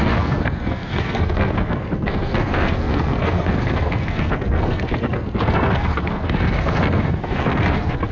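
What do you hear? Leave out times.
Strong wind buffeting an action camera's microphone: a loud, steady rumbling rush, with waves and spray splashing against a kayak in rough, choppy water.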